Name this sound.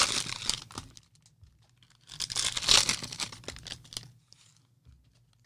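card pack wrapper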